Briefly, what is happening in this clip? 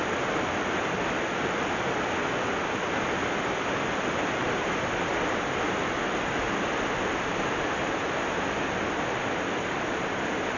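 Waterfall rushing in a steady, even roar, very loud.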